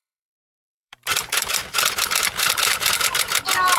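Rapid clicking of computer keyboard keys being typed, about eight clicks a second, starting about a second in after silence.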